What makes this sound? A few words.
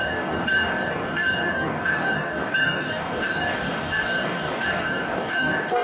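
locomotive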